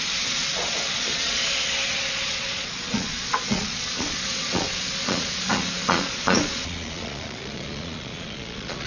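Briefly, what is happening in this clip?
Table saw running and cutting a groove in hardwood strips: a steady hissing noise with a string of short, sharp wooden knocks as the boards are fed and handled.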